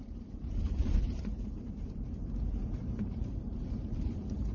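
Steady low rumble of a car on the move, heard from inside the cabin, growing louder about a second in.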